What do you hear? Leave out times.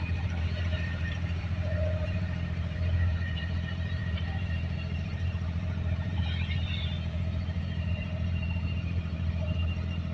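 A wooden abra water taxi's inboard diesel engine running under way, a steady deep drone that holds even throughout.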